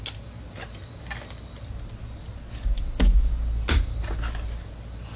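Light, irregular clicks and taps of hands handling trading cards and hard plastic card holders, with two louder knocks about three and three and a half seconds in.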